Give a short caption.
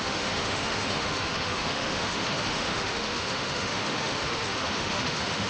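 John Deere X9 1100 combine harvester working in corn.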